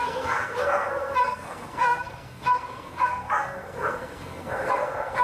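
A dog yipping and barking in a quick, uneven string of short, high calls.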